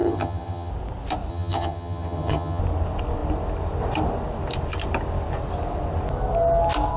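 Scattered metallic clicks and clinks of hand tools and engine parts being handled during repair work, with two sharper knocks near the end.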